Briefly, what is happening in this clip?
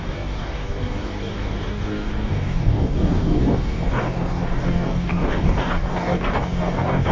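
Dayun Flasher 200 motorcycle engine running at road speed as the bike gathers pace, with wind rushing over the microphone.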